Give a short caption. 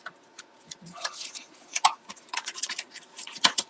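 Paper and plastic packaging handled and unwrapped by hand.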